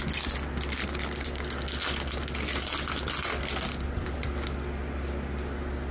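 Foil wrapper of a Bowman Chrome baseball card pack crinkling and crackling as it is torn open and the cards are slid out, a rapid run of sharp crackles that stops about four and a half seconds in.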